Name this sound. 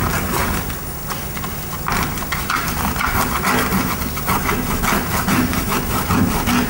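paintbrush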